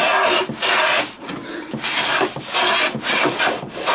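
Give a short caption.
Hand plane cutting chamfers along the long-grain edges of a wooden board.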